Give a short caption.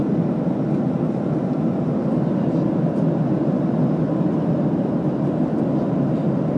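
Cabin noise of an airliner in cruise flight: the engines and the airflow over the fuselage heard from inside the cabin as a steady, low, even rumble that never changes.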